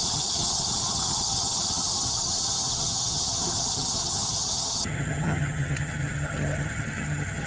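Steady background hiss with no calls from the frogs; the noise changes abruptly about four and a half seconds in, where a faint low hum and a light tap or two come in.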